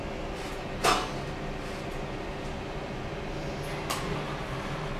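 Oval-port 496 big-block Chevrolet V8 idling steadily on an engine dyno, with two short sharp clicks, one about a second in and one about four seconds in.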